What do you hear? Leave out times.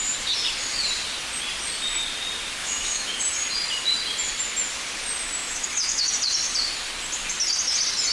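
Small birds chirping and trilling, with many short calls and quick trills overlapping over a faint steady hiss.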